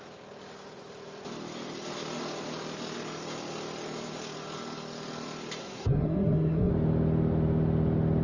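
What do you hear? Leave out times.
Tractor-driven WoodMaxx WM-8M wood chipper running under PTO power while chipping leafy limbs, a steady mechanical hum with engine tones.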